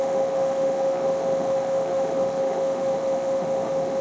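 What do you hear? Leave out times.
Singing bowl ringing on one steady tone with a few higher overtones.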